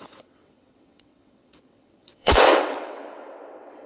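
A single shot from a Ruger LCR snub-nose revolver (1.9-inch barrel) firing a 125-grain .38 Special +P hollow point: one sharp report about two and a half seconds in, followed by an echo that dies away over about a second and a half.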